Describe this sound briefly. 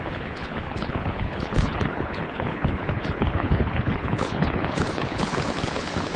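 Pouring rain falling on the bush, with single drops striking close to the camera.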